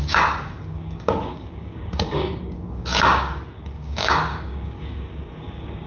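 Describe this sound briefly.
Kitchen knife cutting raw onions on a wooden cutting board.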